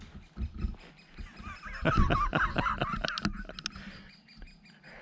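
Bird chirping: a burst of quick, wavering chirps about two seconds in, with a few sharp clicks among them.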